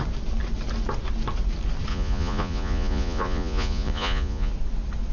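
Scattered light clicks and taps of a hand screwdriver against screws and the plastic motor housing while the bolts holding the field windings are undone, over a low steady hum.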